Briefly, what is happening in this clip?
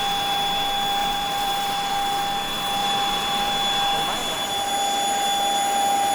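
A jet aircraft engine running, a loud, steady whine with fixed high tones over a rushing noise.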